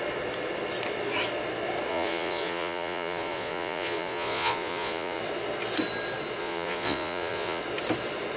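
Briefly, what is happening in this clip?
Light clicks and taps, about six scattered through.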